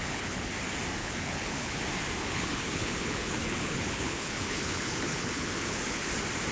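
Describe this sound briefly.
Waterfall's water rushing and splashing onto rocks: a loud, steady, unbroken rush.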